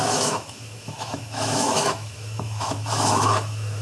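Spyderco Native 5 folding knife slicing through a red bell pepper on a plastic cutting board: about three drawn, rasping cuts roughly a second apart. A steady low hum runs underneath.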